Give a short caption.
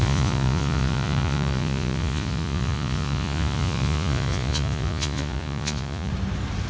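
Long metal tongs clicking sharply against a metal frying pot as skewered cilok fry in oil, a dozen or so taps scattered through.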